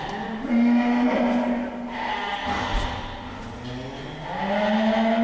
This is the sound of Oliver Henry, June Moulder and Janet Robertson of the Shetland Wool Brokers judging wool on the hoof at the Shetland Flock Book. This involves checking the fleeces of sheep in their pens and judging their quality. You can only hear them faintly in this recording - the other sounds are a cow that was also in the Auction Marts, the sounds of the metal gates clanging, and a ram that was baaing.
3 October 2015, 10:17